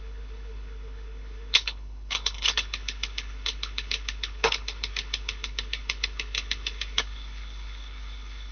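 Cassette deck tape mechanism, over a steady mains hum: a sharp click, then a rapid ticking of about five or six clicks a second for about five seconds. This is its plastic gears grating, a noisy gear fault that the repairer puts down to wear and too much play.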